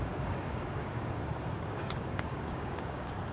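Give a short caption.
City street traffic noise.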